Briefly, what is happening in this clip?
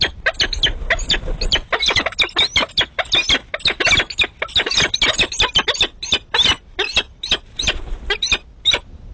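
Peregrine falcon calling at the nest during a food delivery.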